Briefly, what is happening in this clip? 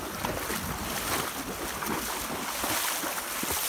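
Horse hooves fitted with hoof boots splashing steadily through shallow creek water, with wind buffeting the microphone.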